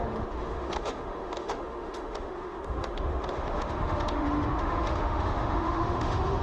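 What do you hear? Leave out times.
Kaabo Wolf Warrior electric scooter's 60 V hub motors, driven by a Flipsky FT85BD controller, whining under way. Through the first part there are scattered clicks and rattles.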